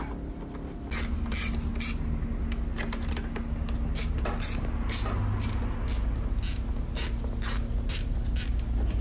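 Ratchet wrench clicking in irregular runs of sharp clicks as bolts on a new motorcycle's frame and radiator mount are tightened during assembly, over a low steady hum.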